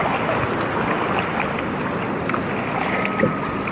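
Water splashing and sloshing around a small outrigger canoe being paddled, with wind on the microphone throughout and a light knock about three and a half seconds in.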